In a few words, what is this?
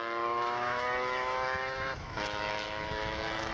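motorcycle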